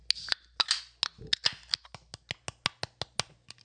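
A rapid, irregular series of about twenty sharp clicks and snaps close to the microphone, with a short hiss near the start, as drink cans are handled and opened.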